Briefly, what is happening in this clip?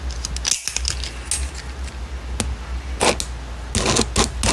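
Ballpoint pen writing on paper: quick scratching strokes and taps in bursts.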